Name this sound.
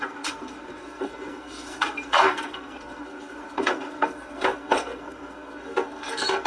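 wooden knocks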